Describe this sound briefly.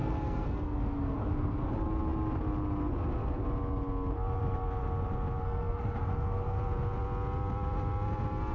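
Yamaha R1 inline-four sportbike engine at high revs, heard onboard. Its pitch climbs through each gear and drops sharply at each shift, several times, over a steady rush of wind.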